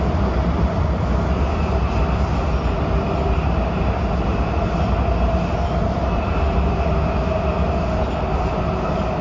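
WMATA Metrorail Breda 3000-series subway car running between stations, heard from inside the car: a loud, steady rumble of wheels on rail with faint steady tones above it.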